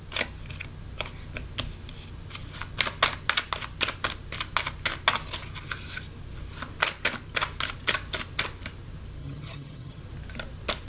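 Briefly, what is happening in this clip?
A deck of tarot cards being shuffled by hand and cards laid down on a cloth-covered table.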